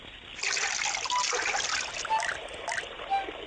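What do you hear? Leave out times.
A rush and splash of water that trails off into a steady trickle, with a few brief high blips over it.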